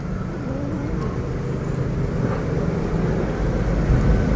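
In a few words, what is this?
vehicle engine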